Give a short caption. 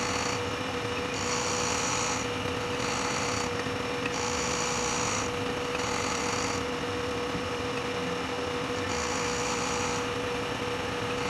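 Manual milling machine spindle running with an end mill cutting aluminium: a steady motor hum under the cutting noise.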